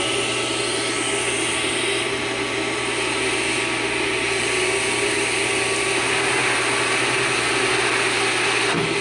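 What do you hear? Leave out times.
Steady hiss with a low hum from a TIG welding setup, the argon shielding gas flowing at the torch during lift-arc welding of a steel lap joint.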